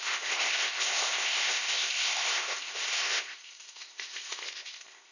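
Clear plastic bag crinkling and rustling in the hands for about four seconds, then falling quiet.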